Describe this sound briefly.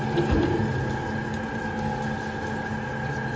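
Two-spindle gantry CNC drilling machine drilling steel plates: a steady machine hum with several held tones over a wash of noise.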